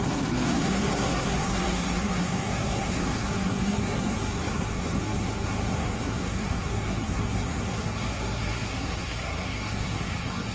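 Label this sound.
engine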